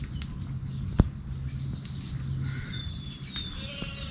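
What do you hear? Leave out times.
Streamside ambience of small birds chirping, with scattered sharp clicks.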